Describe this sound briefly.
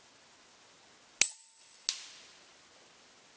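A Huben K1 PCP air rifle fires a .22 cast lead slug with one sharp, loud report.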